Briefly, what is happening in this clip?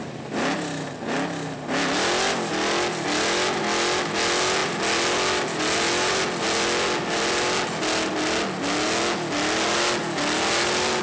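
First-generation Chevrolet Camaro doing a burnout: the engine revs up and down over and over while the spinning rear tyres screech.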